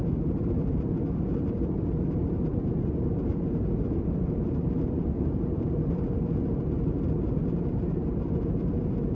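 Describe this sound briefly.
Steady low drone of jet engines and airflow heard inside the cabin of an Airbus A320-family airliner in flight, unchanging throughout.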